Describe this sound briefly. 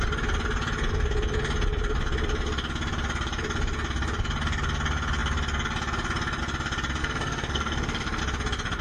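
Small outrigger boat's engine running steadily under way.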